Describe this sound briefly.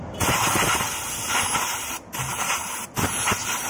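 Hissing spray blast from a long nozzle pushed into a freshly re-tapped spark plug hole in a motorcycle cylinder head, clearing out the metal filings left by the tap.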